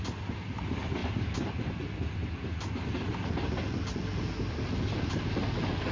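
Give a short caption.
Pakistan Railways Green Line passenger train running, heard from inside the carriage: a steady rumble of the wheels on the track.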